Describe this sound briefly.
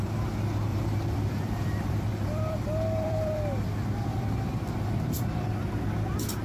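Motor yacht under way: a steady low engine drone with water rushing along the hull and wind noise.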